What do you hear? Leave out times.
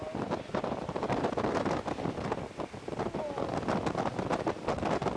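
Wind buffeting the microphone of a camera held out of a moving car's window, with road noise underneath.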